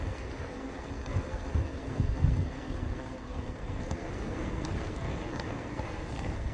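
Wind rushing over a bike-mounted GoPro's microphone while the bicycle rolls along a gravel path, with steady tyre noise and a few small ticks in the second half.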